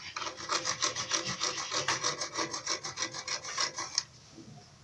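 A saw cutting through PVC water pipe in fast, even back-and-forth strokes, stopping a little after four seconds in.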